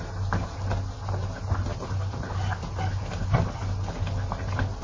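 Coconut-milk and brown-sugar syrup simmering in a frying pan around glutinous rice, with faint, irregular small pops and ticks. A wooden spatula turns the sticky rice near the start, all over a steady low hum.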